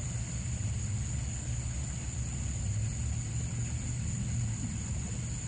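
A steady low motor-like hum with a constant high-pitched whine above it, unchanging throughout.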